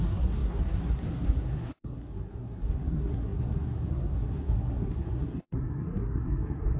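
Cabin noise inside a Honda City sedan driving on a wet highway in heavy rain: steady tyre, road and rain noise over a low rumble. It comes as three clips that cut off abruptly, about one and a half and five seconds in.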